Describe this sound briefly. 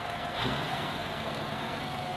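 Big articulated tractors' Cummins 903 V8 diesels running steadily.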